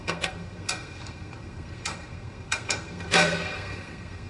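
Lid of a solder paste mixer being handled with a few light clicks, then shut with one loud clunk that rings briefly, about three and a half seconds in.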